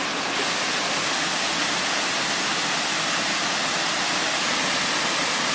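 Steady rush of a small waterfall cascading over rocks into a pool.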